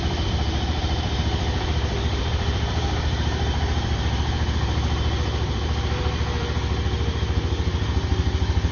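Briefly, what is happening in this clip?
Large band sawmill running without cutting: a steady machine drone with a fast, even pulse and a thin high whine.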